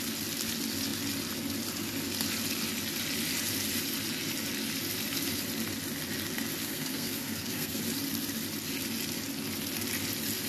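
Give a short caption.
Chicken pieces in spice paste sizzling in a nonstick frying pan while being stirred with a spatula, over a steady low hum.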